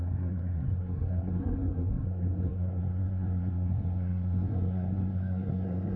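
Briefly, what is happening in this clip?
Racing jet boat engines running loud and steady.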